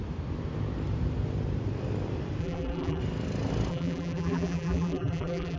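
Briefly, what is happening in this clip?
City street traffic.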